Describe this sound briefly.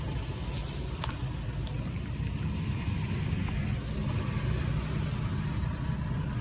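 A pickup truck's engine running at low speed as its tyres roll slowly over a loose asphalt patch, pressing it down, with a couple of sharp clicks from the grit.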